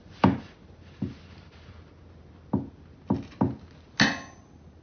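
Torque wrench tightening the clutch basket nut of a KTM 530 EXC: a handful of dull, spaced clicks and knocks, then a sharp metallic click with a short ring about four seconds in.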